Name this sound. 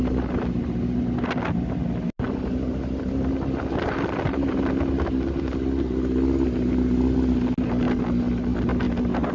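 motorcycle engine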